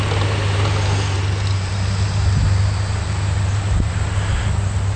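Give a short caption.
A steady low drone, like an engine or motor running without change, under an even rushing noise.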